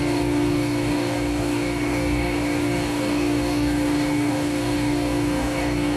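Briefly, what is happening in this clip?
Carlyle 06D semi-hermetic 3 HP reciprocating refrigeration compressor running steadily, a continuous machine hum with a constant tone. The unit is working properly.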